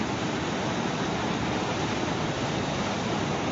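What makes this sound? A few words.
floodwater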